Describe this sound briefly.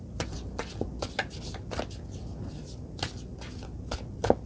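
A deck of tarot cards shuffled by hand.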